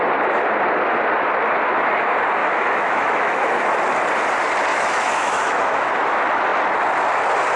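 Gas burning as it escapes from a failed gas pipeline: a loud, steady rushing noise that does not let up.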